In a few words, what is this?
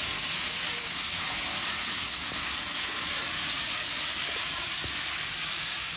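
steam locomotive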